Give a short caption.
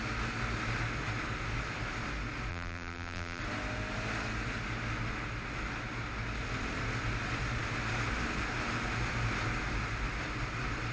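Yamaha 250 WR-F four-stroke single-cylinder enduro bike running under way, heard from the rider's helmet camera with wind rushing over the microphone. The engine note rises and falls as the rider accelerates and eases off.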